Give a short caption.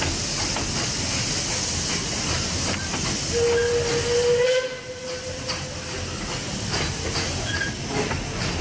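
Narrow-gauge steam train on the move.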